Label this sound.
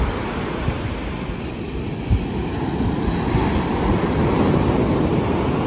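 ocean waves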